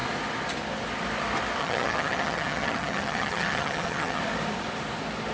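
Steady low machine hum with a hiss over it, with a single soft knock about three and a half seconds in.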